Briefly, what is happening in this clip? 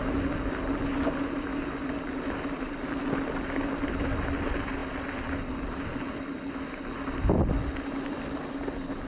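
Mountain bike rolling down a packed-dirt fire road: steady tyre and drivetrain noise with wind on the microphone and a constant low hum underneath.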